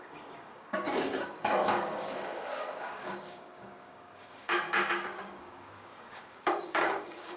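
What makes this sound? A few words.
drum pump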